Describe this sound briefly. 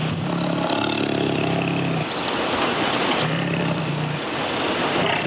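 Male Siberian tiger growling low and steadily in long stretches.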